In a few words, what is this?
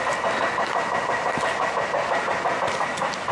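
quarry hammering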